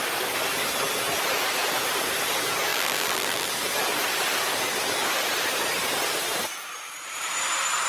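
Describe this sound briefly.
Angle grinder with a thin cutoff wheel cutting through old rusted, galvanized corrugated steel roofing.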